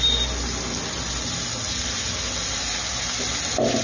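Steady hiss of the nutrela-and-masala curry sizzling in a steel kadai while ground spinach purée is poured in.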